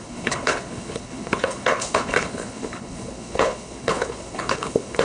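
Zucchini spears being set down by hand onto a nonstick stovetop griddle pan, making an irregular scatter of light taps and clicks.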